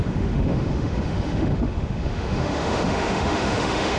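Embraer 175 jetliner climbing out after takeoff, its two GE CF34-8E turbofan engines at takeoff-climb power: a steady, distant rumble with a hiss that grows stronger about halfway through.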